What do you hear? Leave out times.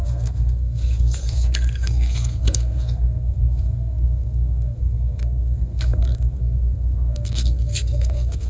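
A small precision screwdriver clicking and scraping in short spells as it drives tiny screws into the metal back plate of an iPhone 8 Plus screen, over a steady low hum.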